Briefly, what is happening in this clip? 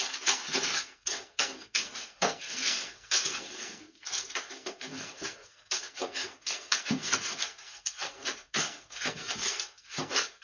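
A hand scoop scraping and digging through gritty potting compost in a galvanised metal bucket, in a quick, irregular run of strokes.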